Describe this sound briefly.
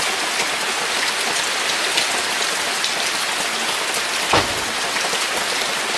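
Steady rain falling on leaves and clay roof tiles.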